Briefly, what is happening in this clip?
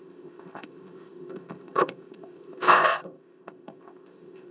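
Scattered clinks and knocks of metal hand tools being handled.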